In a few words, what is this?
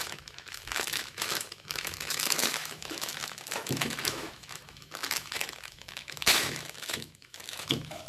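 plastic packaging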